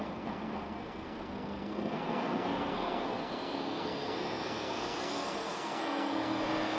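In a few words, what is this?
tractor engine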